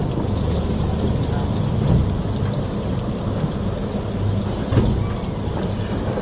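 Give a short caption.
Steady low rumble of a boat's engine running on calm water.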